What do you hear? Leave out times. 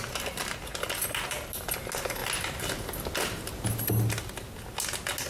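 Small clear zip-lock plastic bag handled and opened by hand.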